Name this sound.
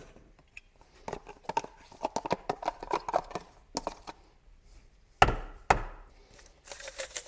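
spice shaker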